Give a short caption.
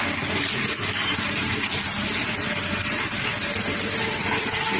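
Chopped onions and garlic frying in hot oil in a kadai: a steady sizzle, with a few short clicks of a steel spoon against the pan.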